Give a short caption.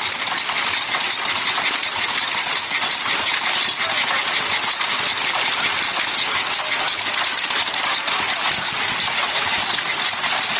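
Antique single-cylinder horizontal stationary gas engine running steadily, with dense rapid mechanical clicking from its moving parts.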